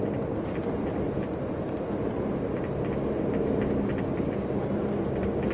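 Tour coach's engine and road noise heard inside the passenger cabin while driving at speed: a steady drone with a few faint ticks.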